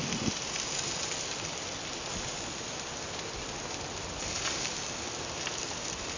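Steady soft sizzling hiss with faint crackles from hot bacon-wrapped meat fresh off the grill, with a brief low rumble and a knock about half a second in as a roll is set down on the wooden board.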